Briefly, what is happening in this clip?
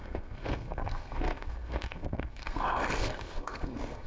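Close-miked biting and crunching of a frozen slab studded with pomegranate seeds, with a dense run of sharp crackly clicks as it is chewed.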